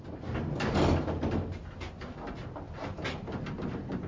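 Sliding doors of a 1975 KONE inclined traction elevator moving, loudest about half a second in, followed by a run of irregular clicks and knocks with a faint high-pitched whine underneath.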